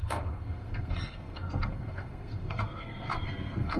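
Irregular light clicks and knocks from a hand working the priming lever of the fuel lift pump on a 1989 Mahindra jeep's diesel engine, pumping fuel through to build pressure before a start.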